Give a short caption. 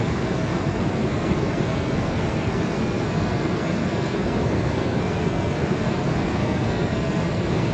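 Ocean surf breaking on a sandy beach, many lines of breakers at once: a steady, even wash of noise with no single wave standing out.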